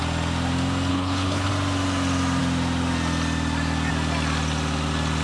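Off-road 4x4's engine running steadily at high revs as the vehicle is winched through deep mud, its pitch rising and falling slightly a second or two in.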